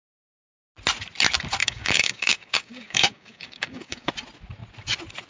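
Clear adhesive tape being pulled off its roll and pressed around a plastic charger adapter and cable. It makes an irregular run of sharp crackles and clicks that starts about half a second in and dies away shortly before the end.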